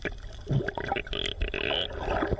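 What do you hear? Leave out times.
Water heard underwater through a submerged camera: churning and bubbling, with many scattered clicks and knocks.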